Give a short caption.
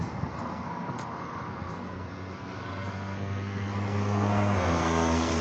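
Street traffic.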